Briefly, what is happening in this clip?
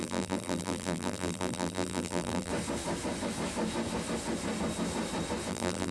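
QR PB15-class steam locomotive 448 running under steam, its noise steady with a rapid, even beat throughout.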